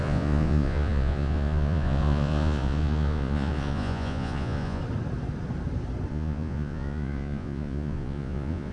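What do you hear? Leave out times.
Phoenix wooden roller coaster train running along its wooden track, with riders yelling.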